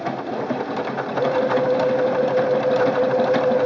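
Singer Quantum Stylist 9960 computerized sewing machine stitching out a lettering stitch. Its sound rises over the first second as it picks up speed, then runs steadily, with a steady whine coming in about one and a half seconds in.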